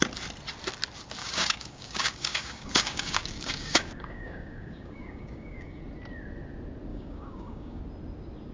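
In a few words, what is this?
polystyrene foam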